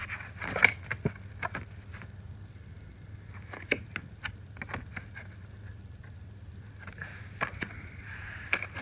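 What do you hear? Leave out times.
Stiff paper art cards handled over an open plastic Blu-ray case: intermittent rustling and scraping of card stock.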